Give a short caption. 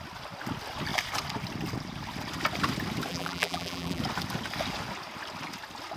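Water rushing and splashing along the hulls of a small sailing trimaran under way, with wind buffeting the microphone and scattered sharp ticks.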